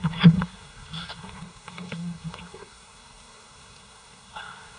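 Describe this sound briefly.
Irregular knocks and rubbing from hands handling the plastic hull of a Yamaha SuperJet stand-up jet ski, with its engine off.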